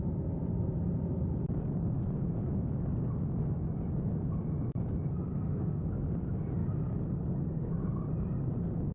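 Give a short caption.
Steady engine and airflow noise inside the cabin of an Airbus A350-900 in flight, a constant low roar.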